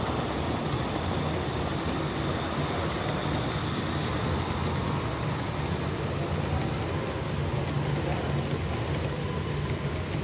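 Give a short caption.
Live-steam model Shea geared logging locomotive running along the track, with a steady hiss of steam over a constant low rumble.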